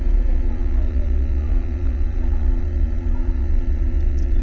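Steady low electrical hum, like mains hum in the recording, with no other clear sound over it.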